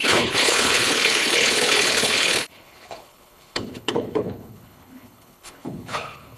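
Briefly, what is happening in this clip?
Metal parts knocking and clinking inside a truck's differential housing as they are handled.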